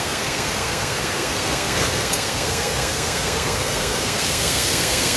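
Steady rush of a waterfall: an even wash of falling water with no change.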